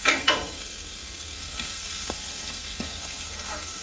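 Sausage frying in oil on a Blackstone flat-top griddle, a steady sizzle. A brief louder sound comes just after the start, and there are a few faint ticks later on.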